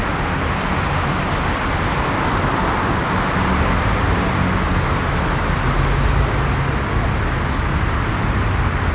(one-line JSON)
{"title": "Sao Paulo, Liberdade, crossing the bridge from north to south", "latitude": "-23.56", "longitude": "-46.64", "altitude": "762", "timezone": "Europe/Berlin"}